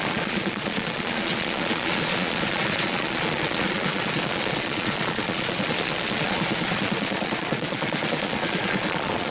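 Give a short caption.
Helicopter with a two-blade main rotor hovering close overhead, the rotor blades beating in a loud, rapid, steady chop over the engine's running noise, while it lifts a power-line pole slung beneath it.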